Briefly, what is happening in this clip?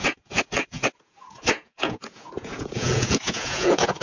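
A kitchen knife chopping vegetables on a wooden cutting board in quick, even strokes.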